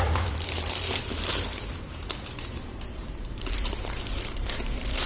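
Clear plastic cover of a silk saree crinkling as it is handled and slid out of its cardboard box, in two spells of rustling, with a sharp click near the end.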